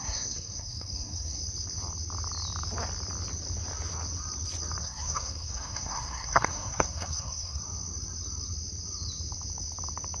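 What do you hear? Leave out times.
Steady high-pitched insect chorus buzzing without pause, with a few faint ticks and rustles.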